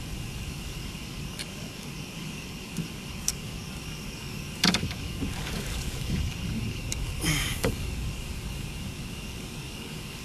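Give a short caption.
A flathead catfish being landed in a net from a boat.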